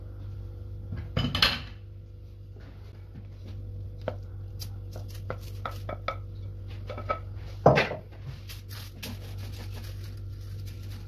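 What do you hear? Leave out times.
Aluminium foil crinkling and rustling as it is handled and rolled tightly into a log.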